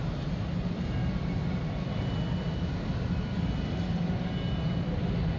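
Steady low drone of a jet airliner's engines, an even rushing noise with a deep hum underneath.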